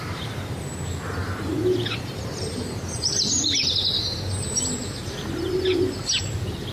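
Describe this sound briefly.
Birds chirping and calling outdoors.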